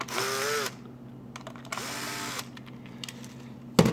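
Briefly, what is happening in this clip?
Electric screwdriver running in two short bursts, backing screws out of a microwave control board.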